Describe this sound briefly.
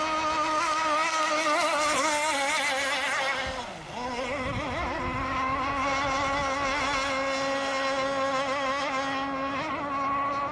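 Two-stroke gas engine of an RC rigger boat running at high speed with a steady, high-pitched whine.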